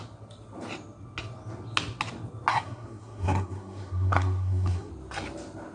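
Chopsticks clicking and scraping irregularly against a metal pot while instant noodles are mixed with their sauce. A low hum swells twice near the middle and is the loudest sound.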